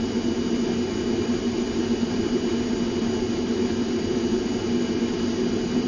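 A steady machine-like hum with a constant low drone and faint steady whine tones, unchanging throughout.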